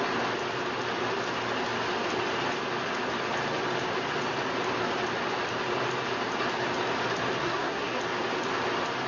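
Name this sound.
metal lathe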